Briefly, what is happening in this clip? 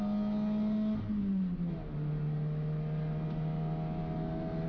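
Opel race car's engine heard from inside the cockpit, revving hard and climbing in pitch.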